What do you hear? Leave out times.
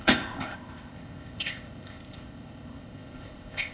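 Cookware handled on a stovetop.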